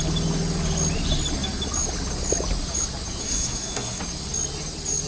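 Insects chirping in an even rhythm, about two chirps a second, over a low steady hum.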